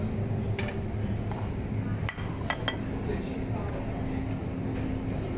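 Metal serving tongs and a stainless-steel chafing-dish lid clinking as garlic bread is served, a few short sharp clicks about half a second in and around the middle, over a steady low hum and background voices.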